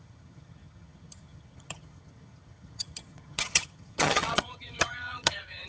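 A few sharp clicks, then a loud clatter about four seconds in as a BMX bike from a bailed 360 hits the concrete. A person's voice then shouts drawn-out for the last second and a half.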